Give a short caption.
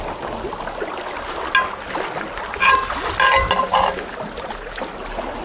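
Loch water lapping and trickling against a rocky shore.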